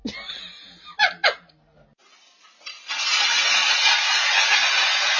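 Kitchen tap running into a sink, a steady hiss lasting about three seconds and starting past the middle. Before it come a thump, a click and two short rising squeaks.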